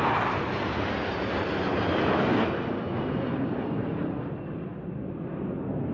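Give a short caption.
Jet engine noise of a low flyover by a large four-engine transport jet and a formation of smaller jets.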